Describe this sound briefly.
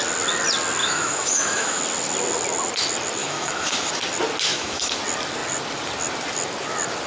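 Insects droning steadily at a high pitch.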